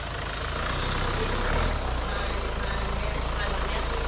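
Hyundai Tucson diesel engine idling with a steady low rumble that grows a little louder about a second in.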